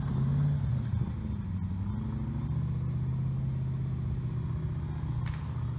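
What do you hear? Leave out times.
Engine of a modified Land Rover trials vehicle driving off-road, revs rising and falling as the driver works the throttle.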